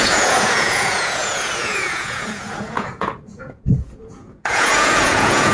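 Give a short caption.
Electric drill boring into a masonry wall in two long runs.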